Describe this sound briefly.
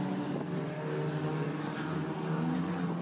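Several banger racing cars' engines revving together as they race round the track, with the engine notes rising and falling as drivers accelerate and lift off.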